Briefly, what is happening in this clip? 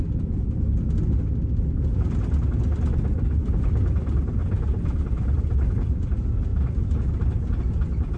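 Cabin noise of a Boeing 777-300ER on landing: a steady rumble of its GE90 engines and the airflow.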